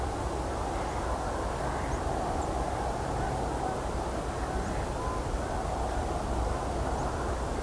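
Steady outdoor background noise with a low rumble underneath, and a few faint, short bird calls.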